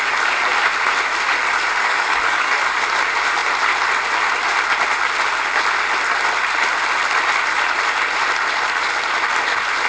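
Audience giving a standing ovation: sustained, steady applause from a large crowd in a hall.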